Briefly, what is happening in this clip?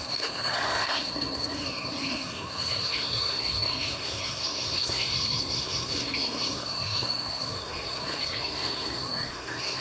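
Steady, high-pitched insect trill, finely pulsing.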